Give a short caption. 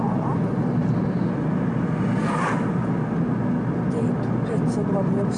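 Steady road and engine noise inside a moving car's cabin.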